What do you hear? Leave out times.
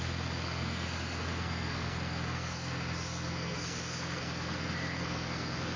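Powder coating plant machinery running steadily: a constant low hum under an even rushing air noise, with a few faint clicks.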